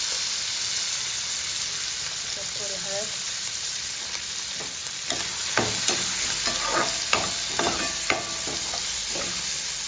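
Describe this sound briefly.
Hot oil sizzling in a metal kadhai with green chillies and cumin and mustard seeds.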